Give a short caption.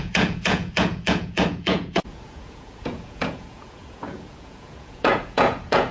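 Hammer nailing wooden boards.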